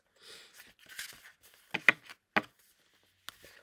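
Paper booklets being shuffled and moved about on a table: soft rustling of paper, then a few sharp knocks as the books are picked up and set down, the loudest about two seconds in.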